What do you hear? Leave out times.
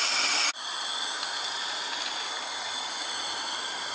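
Steady hiss with a high, even whine from a coal-fired vertical-boiler model locomotive raising steam.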